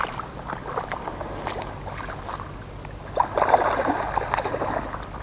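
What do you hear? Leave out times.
Hooked peacock bass splashing and thrashing in shallow, weedy flood water as it is brought in toward the bank.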